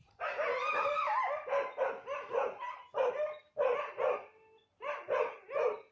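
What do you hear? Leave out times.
Dog barking and yelping.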